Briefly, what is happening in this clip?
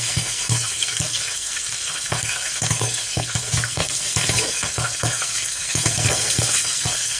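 Popcorn frying: a steady sizzling hiss with many irregular crackles and pops.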